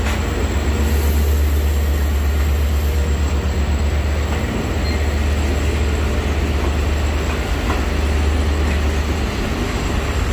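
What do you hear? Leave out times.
Long Island Rail Road diesel train passing through a grade crossing.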